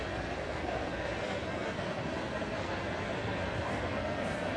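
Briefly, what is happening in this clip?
Freight train cars, boxcars and tank cars, rolling past on steel rails: a steady rumble and rattle of wheels on the track.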